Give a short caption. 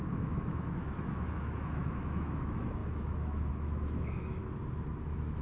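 Steady low engine drone with an even rushing noise over it.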